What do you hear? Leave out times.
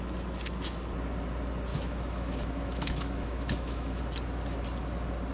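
Garden snips clipping dried onion stalks and roots, with sharp clicks and the knock of onions dropping into a plastic bucket.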